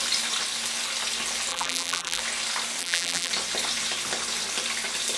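Red snapper pieces shallow-frying in hot oil in a wok: a steady sizzle with many small scattered crackles and pops.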